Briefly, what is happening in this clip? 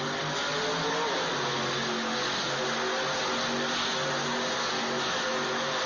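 Monster truck's supercharged V8 revving hard.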